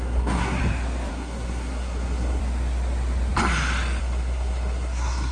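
A man grunting with effort twice, about half a second in and again just before three and a half seconds in, over a steady low hum.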